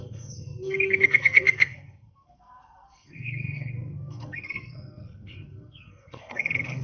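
Yellow-vented bulbul calling: a loud, fast run of about eight bubbly notes about a second in, then shorter chirping phrases in the middle and again near the end.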